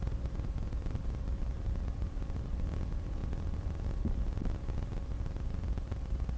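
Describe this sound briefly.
Steady hiss with a low hum and rumble from the playback of a recorded EVP clip, the background noise of a paranormal field recording.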